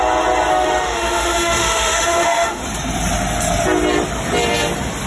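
A diesel locomotive's multi-chime air horn sounds a long blast for the grade crossing, which stops a little under three seconds in. Two short blasts follow, lower in pitch, as the locomotives pass at the crossing. The rumble of the lead locomotives' engines and wheels runs underneath.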